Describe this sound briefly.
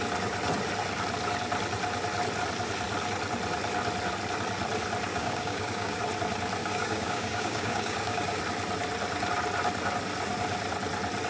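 Small tabletop Hollander beater running: its electric motor and spinning beater roll make a steady hum while churning water and chopped cotton rag in the tub.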